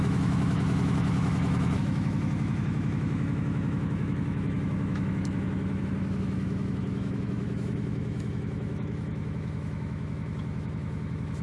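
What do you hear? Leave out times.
Crane truck's engine running steadily with an even, unchanging pitch.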